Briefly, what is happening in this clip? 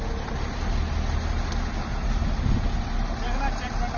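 A truck engine running at close range, a steady low rumble with people talking faintly in the background.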